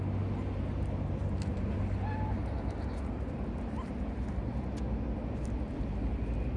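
Steady low rumble of city street traffic, with a low hum that fades about two and a half seconds in, and a few faint scratches from a meerkat digging in loose sand.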